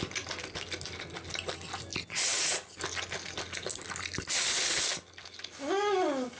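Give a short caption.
Close-miked wet eating sounds of a person eating noodles.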